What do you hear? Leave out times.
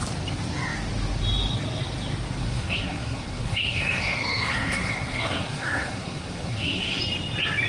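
Several small birds chirping and calling: scattered short chirps, a few quick trills and a falling whistle, over low steady background noise.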